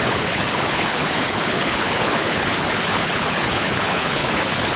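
Swift mountain river running over rocky rapids close by: a steady, even rush of white water, with the river in high flow.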